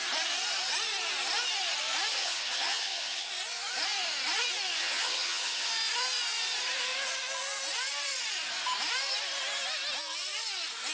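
Several 1/8-scale nitro RC buggies' small glow-fuel engines running at high revs together, their overlapping whines rising and falling over and over as the cars throttle up and brake.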